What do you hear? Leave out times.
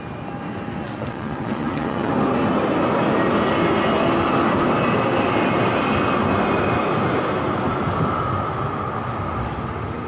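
A large passing vehicle.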